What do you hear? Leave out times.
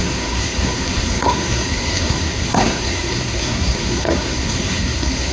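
Tennis rally.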